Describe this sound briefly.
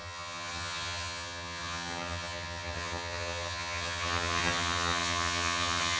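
Side-loader garbage truck's engine running steadily.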